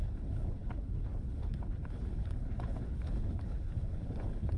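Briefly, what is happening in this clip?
Wind buffeting the microphone of an action camera on a moving road bike: a loud, steady, low rumble.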